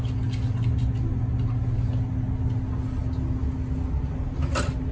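Small metallic clicks and taps as a screwdriver and wires knock against a GFCI outlet being worked out of its wall box, with one sharper click near the end, over a steady low hum.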